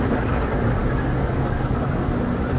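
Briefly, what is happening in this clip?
Motorcycle riding at speed in traffic: its engine running steadily under a dense rush of wind and road noise.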